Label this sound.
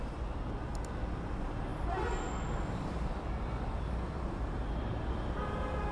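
road traffic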